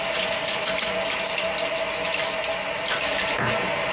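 Water running into a stainless steel sink, a steady splashing hiss, with one louder drip near the end.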